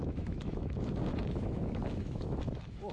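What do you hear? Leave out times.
Wind buffeting an action camera's microphone during a fast mountain-bike descent: a loud, steady rumble that rises and falls a little with the gusts.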